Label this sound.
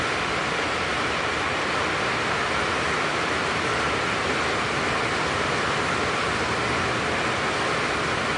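rain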